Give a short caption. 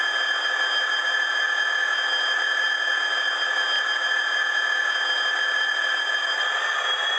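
DCC sound decoder playing the engine sound of a Class 66 diesel locomotive, modelled on its EMD two-stroke V12, running steadily on a small speaker.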